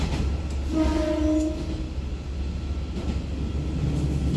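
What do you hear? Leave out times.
KiHa 47 diesel railcar under way: its diesel engine running with steady rail and running noise.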